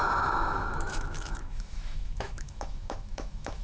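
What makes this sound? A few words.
fake nails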